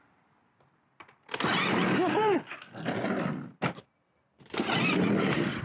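A person's high-pitched voice, heard in two short bursts about one and a half seconds in and again near the end, with a click between them.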